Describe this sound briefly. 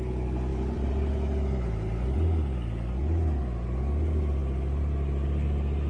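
Heavy log truck's diesel engine running under load, its pitch dipping and rising several times as it is throttled up and down.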